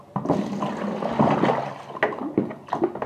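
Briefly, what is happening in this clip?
Water splashing and sloshing in a plastic basin as raw chicken pieces are washed by hand.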